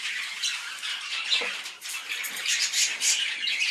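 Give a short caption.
A cage of pet parrots chattering and squawking, a dense, continuous stream of high-pitched calls from several birds at once.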